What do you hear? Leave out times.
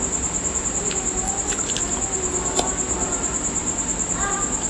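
A steady high-pitched trill, with faint voices in the background and a few short, light clicks of a metal spatula working buttercream against the foil-covered cake board.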